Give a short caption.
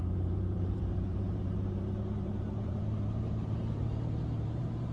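A helicopter running, its rotor beating in a quick, even rhythm over a low engine hum.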